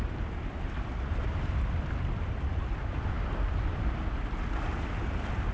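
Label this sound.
wind and waves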